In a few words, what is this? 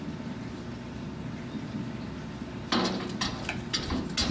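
dog claws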